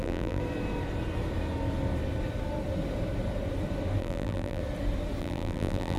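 Berlin U-Bahn class H train heard from inside the car: a steady running rumble from wheels and running gear with a faint motor whine, as the train runs in from the tunnel and slows into a station.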